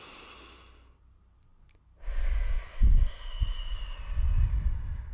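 A woman taking a slow deep breath: a soft inhale in the first second, then, after a short pause, a long audible exhale like a sigh from about two seconds in, loudest at its start and fading toward the end.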